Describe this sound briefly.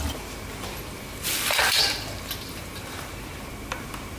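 Instant noodles bubbling in a pot, with light clicks of metal tongs.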